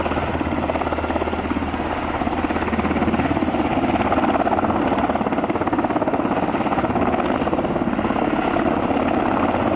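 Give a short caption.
Firefighting helicopter flying in low and hovering over a lake to dip its slung water bucket, its rotor and engine making a steady, loud noise.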